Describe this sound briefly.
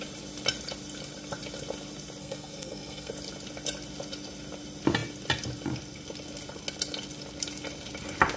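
An egg frying in oil in a covered skillet, a steady soft sizzle, under a steady low hum. Scattered light taps, clicks and rustles come from tortillas being handled on plates and from a paper towel.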